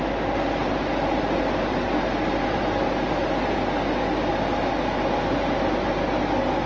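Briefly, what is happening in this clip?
Blower dryer of an automatic car wash running: a loud, steady rush of air.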